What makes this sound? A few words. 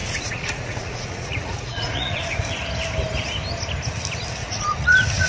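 birds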